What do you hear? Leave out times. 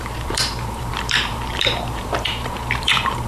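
A person chewing a soft green-apple gummy candy close to the microphone.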